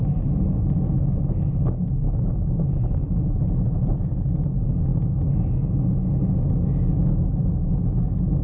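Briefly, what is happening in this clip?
Steady low rumble of a vehicle driving along a road, heard from a camera mounted on it, with engine and road noise running evenly throughout.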